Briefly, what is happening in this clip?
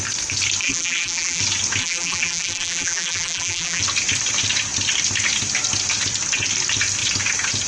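Hot oil sizzling and crackling as food deep-fries in a kadai. A quieter hiss with scattered clicks comes first.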